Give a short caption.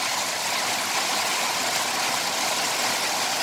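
Heavy rain falling steadily, a dense even hiss with no letup.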